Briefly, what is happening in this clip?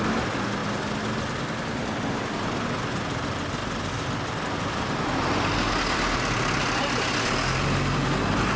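Suzuki RG125Γ's single-cylinder two-stroke engine, breathing through a Sugaya racing expansion chamber, running at low revs as the bike moves off and rides slowly.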